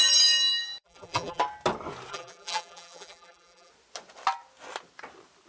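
A steel tire iron set down against metal, ringing clearly for about a second, then a run of scattered metal clanks and knocks as old parts, including a brake booster with its master cylinder, are shifted and lifted.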